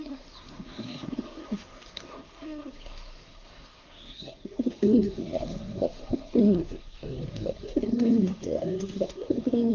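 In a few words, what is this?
pigeon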